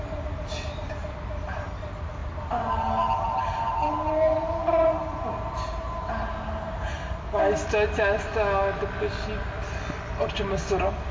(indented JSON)
{
  "title": "Gruia, Klausenburg, Rumänien - Cluj, Fortress Hill project, emotion tube 1",
  "date": "2014-05-27 09:40:00",
  "description": "At the temporary sound park exhibition with installation works of students as part of the Fortress Hill project. Here the sound of emotions and thoughts created with the students during the workshop and then arranged for the installation coming out of one tube at the park. In the background traffic and city noise.\nSoundmap Fortress Hill//: Cetatuia - topographic field recordings, sound art installations and social ambiences",
  "latitude": "46.77",
  "longitude": "23.58",
  "altitude": "375",
  "timezone": "Europe/Bucharest"
}